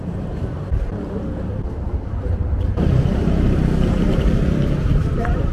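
Outdoor promenade ambience: a steady low rumble with voices of passers-by talking, turning suddenly louder about halfway through.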